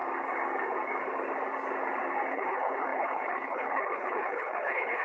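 Shortwave receiver in lower-sideband mode on 27.385 MHz giving steady, band-limited static hiss between weak transmissions, with a steady low heterodyne tone that stops just before the end.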